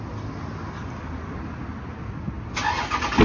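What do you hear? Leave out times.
Dodge Charger Scat Pack's 6.4-litre HEMI V8 idling with a steady low exhaust rumble.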